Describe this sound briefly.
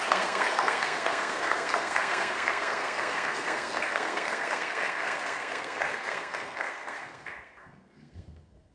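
Audience applauding.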